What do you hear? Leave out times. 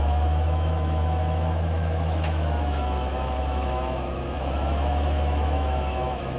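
Crawler bulldozer's diesel engine running steadily under load.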